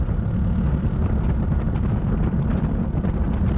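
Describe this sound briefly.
Yamaha Grizzly 700 ATV's single-cylinder engine running steadily under way along a dirt trail.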